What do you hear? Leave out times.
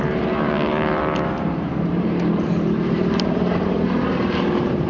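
Several Harvard trainers' Pratt & Whitney R-1340 nine-cylinder radial engines and propellers drone overhead, each pitch sliding up and down as the aircraft pass.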